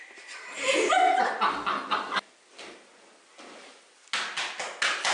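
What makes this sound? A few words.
human voice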